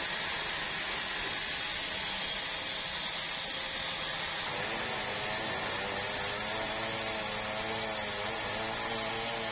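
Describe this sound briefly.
Sawmill saw running and cutting red meranti timber.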